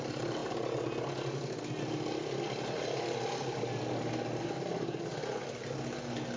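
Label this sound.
car engine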